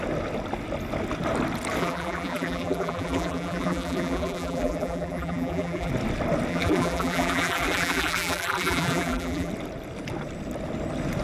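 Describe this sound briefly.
Water rushing past an underwater GoPro held on a boat hook from a moving yacht: a steady churning wash.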